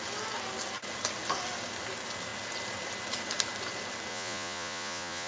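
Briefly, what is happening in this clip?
Thick pork chops frying slowly in bubbling oil in a skillet: a steady sizzle with scattered crackles and pops.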